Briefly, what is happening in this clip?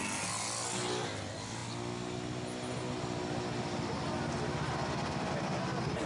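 Motorcycle engines running amid the voices of a crowd of men.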